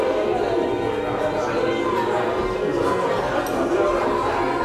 cafe cafetino, old town, Ljubljana - rainy
outside light rain, almost dark already, cups, people keep saying 'adíjo' ...